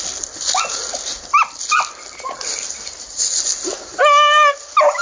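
A dog yelping twice, then giving one long held cry about four seconds in, with more cries near the end.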